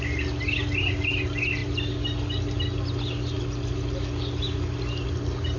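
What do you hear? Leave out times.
Birds chirping and trilling over water pouring steadily from a pond's waterfall spillway into the pond.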